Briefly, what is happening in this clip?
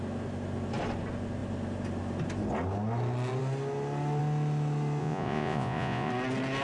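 VW Golf rally car engine heard from inside the cabin, held at steady revs.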